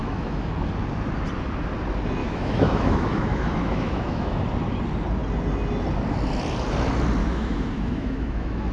Soundscapes > Urban
20240429 0919 cars phone microfone take1
trafic near Cinema Verde in Viana do Castelo, captured at 2 meters with a phone microfone
atmophere, field